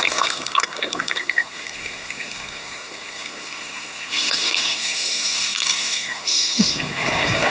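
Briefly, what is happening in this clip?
Scuba diver breathing through a regulator underwater: a hissing inhalation.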